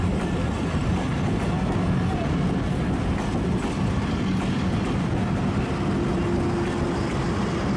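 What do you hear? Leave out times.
Diesel locomotive passing close, its engine running with a low drone.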